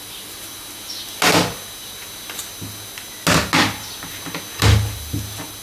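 Plastic tablet parts set down and knocked against a wooden tabletop: the white back cover of a Samsung Galaxy Tab 3 10.1 and the opened tablet frame. There are four short clunks, one early, two in quick succession around the middle, and one more a second later.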